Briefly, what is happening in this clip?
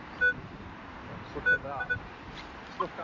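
Metal detector sounding off on a buried target.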